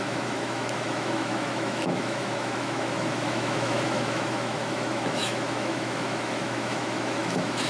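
Steady mechanical hum of kitchen machinery, with a sharp knock about one and a half seconds in and a smaller one near the end, along with a few faint clicks.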